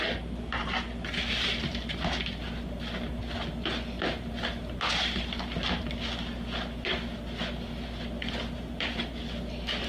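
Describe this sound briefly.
A spoon stirring and mashing a meatloaf mix of ground chuck, crushed crackers, eggs and onion in a plastic mixing bowl: irregular taps and scrapes against the bowl with soft squishing. A steady low hum runs underneath.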